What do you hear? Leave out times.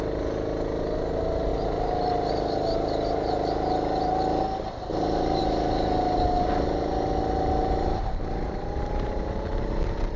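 Go-kart engine heard from on board, run hard through a lap.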